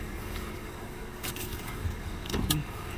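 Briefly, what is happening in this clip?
Car engine idling, heard from inside the cabin as a steady low rumble, with a few faint clicks.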